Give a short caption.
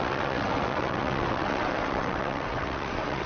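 Steady rush of wind and choppy water, with a Mastercraft ProStar 190 ski boat running at a distance across the river.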